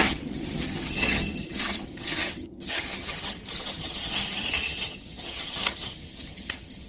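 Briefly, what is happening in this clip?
Clear plastic wrapping being pulled apart and handled by hand.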